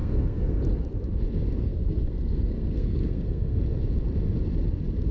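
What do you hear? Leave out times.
Steady low rumble of wind buffeting the microphone of a camera mounted on the bonnet of a moving car, mixed with road noise from tyres on a wet street.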